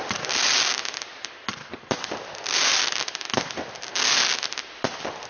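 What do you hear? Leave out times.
Weco Startrooper 30-shot fireworks battery firing.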